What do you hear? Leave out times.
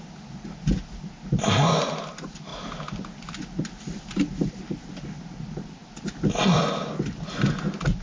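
Small plastic clicks and taps of a dash cam being handled and fitted onto its windscreen mount.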